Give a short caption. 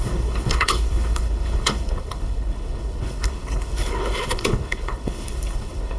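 Scattered small clicks and taps of a modem's circuit board and metal frame being handled and pressed by gloved hands.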